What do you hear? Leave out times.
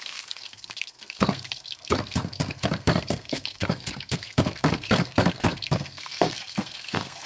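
A pestle pounding chilies and garlic in a wooden mortar.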